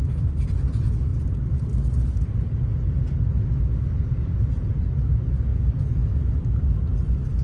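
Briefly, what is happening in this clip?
Cabin noise inside a moving Shinkansen bullet train: a steady, loud low rumble.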